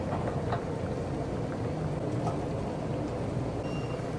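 Steady kitchen noise, the kind made by soup boiling on burners and the hood fan running, with a few light clicks of utensils. A faint high tone comes in near the end.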